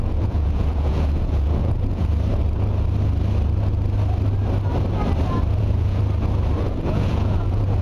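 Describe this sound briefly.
Boat engine running steadily while under way, a constant low drone with a rushing noise over it.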